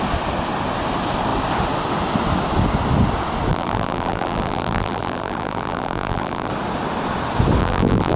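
Sea surf washing and breaking over shoreline rocks, a steady rushing wash, with wind buffeting the microphone in low gusts near the end.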